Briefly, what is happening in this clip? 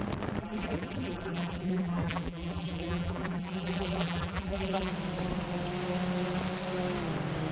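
Quadcopter drone's electric motors and propellers buzzing steadily in flight.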